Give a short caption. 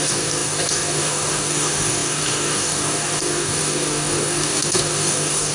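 A few faint small clicks and taps of bare wire leads from a coin-cell battery being touched to the pads of a surface-mount RGB LED on a circuit board.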